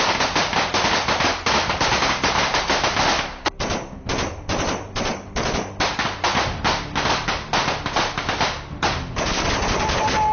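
Heavy automatic rifle fire from several weapons: a dense, continuous rattle of shots for about four seconds, a brief break, then looser bursts and single shots. Near the end a long held tone sounds over the firing.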